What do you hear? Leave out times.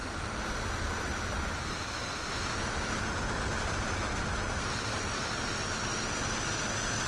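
ParkZone T-28 electric RC plane in flight, heard from a camera mounted on the airframe: the motor and propeller give a steady whine whose pitch wavers slightly, over heavy wind rush on the microphone.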